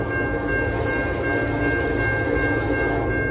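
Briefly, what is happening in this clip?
An approaching locomotive's horn sounding for a grade crossing.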